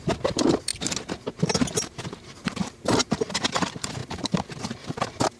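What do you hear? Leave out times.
Steel hand tools clinking and jangling against each other as they are stuffed into the pockets of a fabric rolling tool bag.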